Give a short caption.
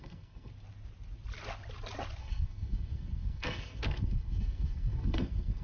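Sharp knocks and thumps on a small wooden boat as fishing gear is handled.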